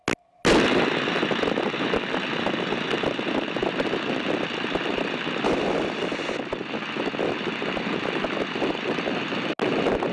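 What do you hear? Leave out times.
Steady rush of wind and engine noise in a de Havilland Tiger Moth's open cockpit in flight.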